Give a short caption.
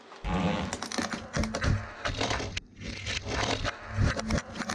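Toy model cars being crushed under a car tyre: bursts of crunching and sharp cracking as metal and plastic bodies break and snap, with dense clicking and short quieter pauses between passes.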